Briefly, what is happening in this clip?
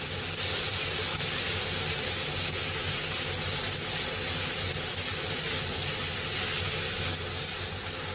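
Stir-fry of sliced meat, bean sprouts and onion sizzling steadily in a frying pan over a gas burner as the food is stirred and pushed about with chopsticks.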